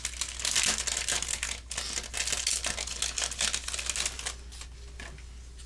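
Clear plastic packet crinkling as it is handled, a dense crackling with one sharper crackle about a second in, dying down after about four and a half seconds.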